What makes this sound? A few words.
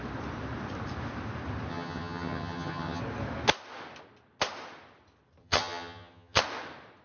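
handgun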